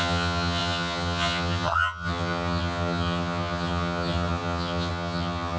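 Wind rumbling on the microphone for about the first two seconds, then a brief rising vocal call. After that a steady outdoor hiss, with a short, high falling chirp repeating about twice a second.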